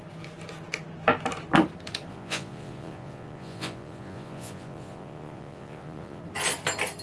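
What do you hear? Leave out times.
Scattered sharp clicks and knocks, some in quick clusters, of a kitchen knife and a metal baking tray against a wooden cutting board as the skin is peeled from cooked sweet potatoes by hand, over a low steady hum.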